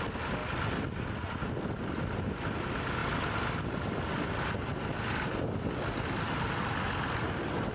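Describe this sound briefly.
Vintage tractor engine running steadily as it pulls a mounted plough, with strong wind buffeting the microphone.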